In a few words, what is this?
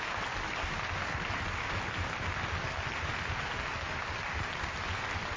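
audience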